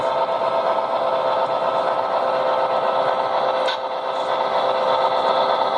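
Model diesel locomotive running along the layout track, a steady mechanical whir and hum with one short click about four seconds in.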